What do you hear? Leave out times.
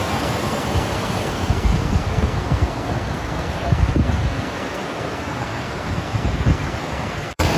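Steady rushing of a brook waterfall cascading over rock ledges.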